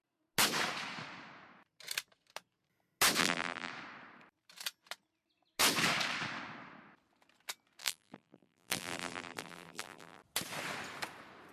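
A Husqvarna Mauser bolt-action rifle in 9.3x62 Mauser firing five sharp shots, spaced a couple of seconds apart, each followed by a long fading echo. Short metallic clicks of the bolt being worked come between the early shots.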